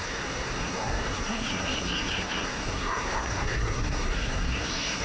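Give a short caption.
Layered forest ambience for a fantasy game.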